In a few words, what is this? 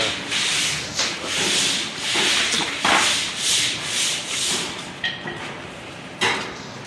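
knife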